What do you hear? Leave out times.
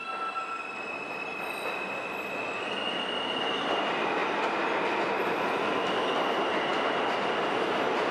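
R160A-2 subway train pulling out of a station. Its electric traction motors whine in steps rising in pitch as it accelerates, under a growing rumble of steel wheels on rail with some squeal.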